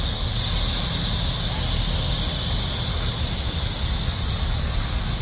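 Car cabin noise heard from inside the car: a steady low rumble with an even hiss above it.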